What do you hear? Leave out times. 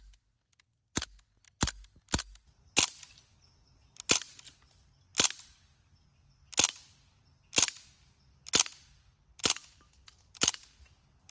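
CO2-powered Crosman DPMS SBR BB rifle firing in semi-automatic mode.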